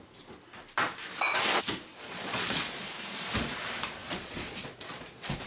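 Handling noises in a room: rustling and scuffing with several sharp knocks and clicks, the loudest a little over half a second in.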